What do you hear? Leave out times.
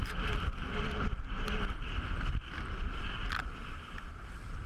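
Jet ski engine running and revving up and settling back several times, over a steady rushing noise.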